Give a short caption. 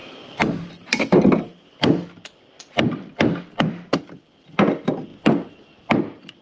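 Pine kindling being split by hand with a wooden-handled blade.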